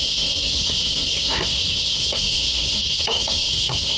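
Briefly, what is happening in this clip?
A loud, steady chorus of insects buzzing.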